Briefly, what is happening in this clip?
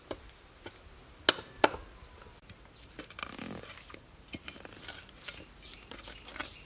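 A cleaver scraping the scales off a snakehead fish on a wooden board, with sharp knocks of the blade against the board, several coming in quick pairs.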